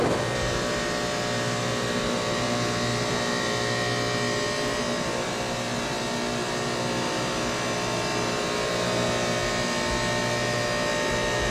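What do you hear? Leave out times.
Steady machinery hum in a diesel power plant's engine hall, with several steady tones.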